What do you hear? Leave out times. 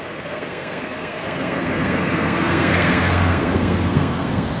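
ÖBB Cityshuttle passenger train passing close by on the tracks.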